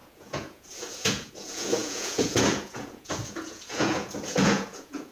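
Someone rummaging in a refrigerator: a string of knocks and clatters as things inside are moved and a drawer slides, with a stretch of rustling around the middle and the loudest knock about four seconds in.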